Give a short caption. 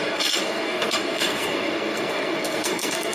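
Pliers gripping and twisting thin steel sheet to pry apart spot-welded pieces.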